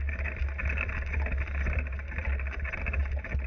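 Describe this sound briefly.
Steady, loud low rumble of a vehicle in motion, unbroken throughout.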